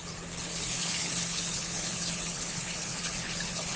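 Battered chicken pieces deep-frying in a kadhai of hot oil: a steady, loud sizzle, with a low steady hum underneath.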